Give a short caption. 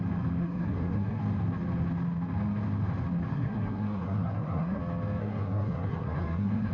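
Live blues-rock trio of electric guitar, bass and drums playing an instrumental passage, with a dull, bass-heavy sound.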